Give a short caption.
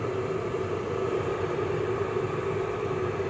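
Stainless steel Russell Hobbs electric kettle heating water: a steady rushing noise.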